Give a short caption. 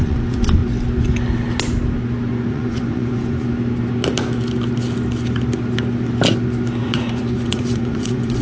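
Small metallic clicks and scrapes, scattered and irregular, as two screwdrivers pry at and loosen the drag assembly of a Johnson 100A spincast reel, over a steady low hum.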